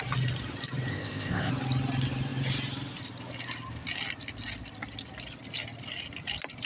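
Water pouring from an upturned plastic soft-drink bottle onto the soil at the base of a shrub, splashing and trickling, with a low steady hum underneath.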